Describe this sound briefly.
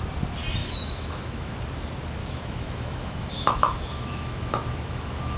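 A few light clicks and knocks as a small metal can is lifted off a paving brick and set back down, over a steady low outdoor hum with faint bird chirps.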